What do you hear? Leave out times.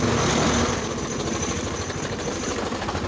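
Scattered faint clicks and handling noises.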